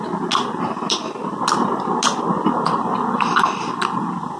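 A person chewing a mouthful of sausage with open-mouthed, wet smacks, sharp smacks about twice a second.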